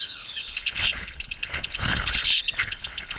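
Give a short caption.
A common tern colony calling overhead: many harsh, overlapping cries at once, without a break. Low thumps and rumbles hit the microphone now and then.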